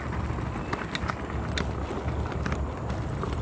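An electric scooter rolling over a rocky gravel trail. There is a steady low rumble, with scattered sharp clicks and rattles as it runs over the stones.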